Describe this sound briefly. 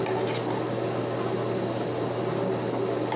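Plastic fork dabbing beaten egg wash onto soft pretzel dough and dipping into a paper cup.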